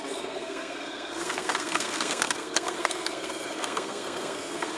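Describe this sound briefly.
Homemade six-wheel-drive radio-controlled truck driving: its electric motor and gears whine steadily.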